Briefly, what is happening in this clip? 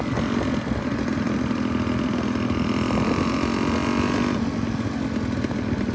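Vintage motorcycle engine running as the bike rides along at a steady pace.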